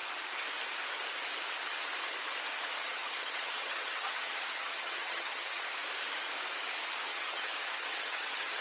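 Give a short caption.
Forest stream and small waterfall: a steady rush of water babbling and falling over rocks, unchanging throughout.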